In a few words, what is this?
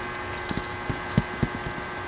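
clicks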